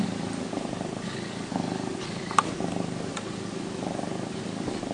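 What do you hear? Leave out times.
Domestic cat purring steadily.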